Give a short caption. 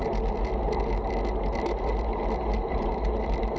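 Wind buffeting and road vibration picked up by a handlebar-mounted camera on a moving road bike.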